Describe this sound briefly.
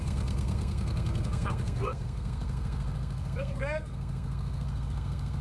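1978 Volkswagen T2's 1600cc twin-port, twin-carb air-cooled flat-four engine idling steadily, just after being started.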